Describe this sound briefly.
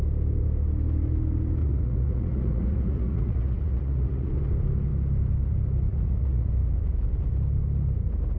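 Motorcycle engine running at road speed under a heavy rush of wind and road noise.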